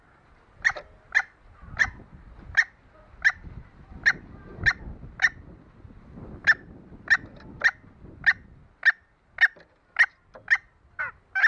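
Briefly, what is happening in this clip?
Junglefowl hen calling, the hen lure call used to draw wild junglefowl.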